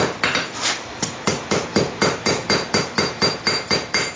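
Hand hammer striking hot railroad-spike steel on an anvil in a steady rhythm of about four blows a second, with a short metallic ring after each blow. The blows are spreading apart the split tines of a forged fork.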